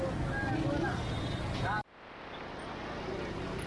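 Busy street-market ambience: crowd voices over a steady traffic noise. About halfway through the sound cuts out suddenly and fades back up to the same street noise.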